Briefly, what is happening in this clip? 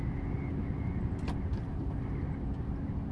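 Steady road and engine noise inside a vehicle cruising at motorway speed: a continuous low rumble with a faint steady whine on top.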